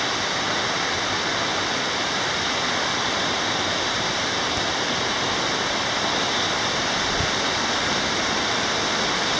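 Steady rush of water flowing over rocks in a creek.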